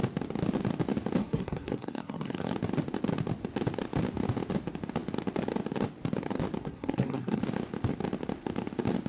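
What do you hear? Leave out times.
Aerial fireworks display: a dense barrage of shells bursting, loud bangs following one another without a break.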